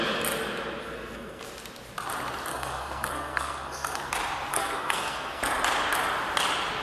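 Table tennis rally: the ball clicking sharply off the rubber paddles and the Donic table, a hit every half second to a second after a short pause near the start. Each click rings on in the echo of a large gym hall.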